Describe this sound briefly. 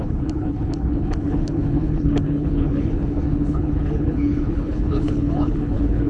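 Busy market street ambience: background chatter of many voices over a steady low mechanical hum.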